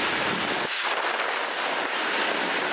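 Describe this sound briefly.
A long loaded coal freight train passes behind two electric locomotives.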